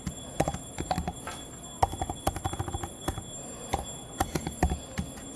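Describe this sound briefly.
Computer keyboard typing: faint, irregular key clicks.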